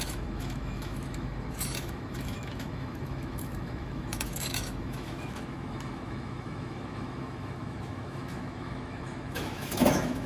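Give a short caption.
Coins clicking and dropping into the coin slot of a retro Coca-Cola glass-bottle vending machine.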